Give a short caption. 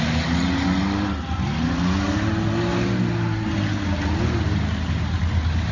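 Engines of several front-wheel-drive demolition-derby cars revving and racing together, their pitch rising and falling again and again.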